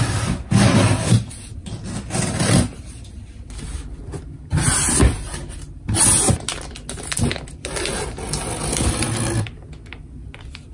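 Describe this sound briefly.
Plastic packaging and a cardboard box being handled: irregular rustling of a plastic-wrapped pack of small stretched canvases, with occasional sharp knocks and clicks.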